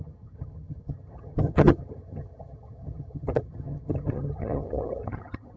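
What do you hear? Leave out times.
Muffled underwater water noise picked up by a submerged camera: a low rumbling with several dull knocks.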